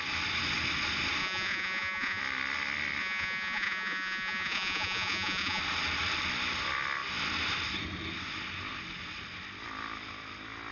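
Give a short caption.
Off-road motorcycle engine running under way, its pitch rising and falling repeatedly with the throttle, heard close from the bike itself.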